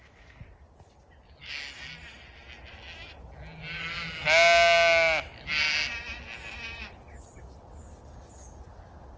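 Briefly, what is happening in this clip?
Zwartbles ewes bleating.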